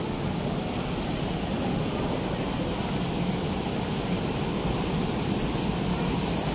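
Steady, even rushing background noise, with no distinct events.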